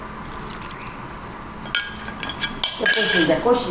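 A ceramic bowl and utensils against a metal pan while seasoning is added, giving two sharp clinks about two and three seconds in, followed by a voice near the end.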